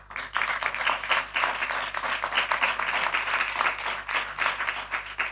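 An audience applauding: dense clapping that starts right after a line of the speech, holds steady, and dies away near the end.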